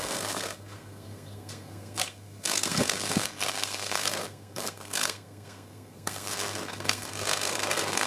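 High-voltage arc from a microwave oven transformer, on an insulated stick held to an old capacitor, crackling and buzzing in several bursts of a second or more, with short gaps between them. A steady low hum runs underneath.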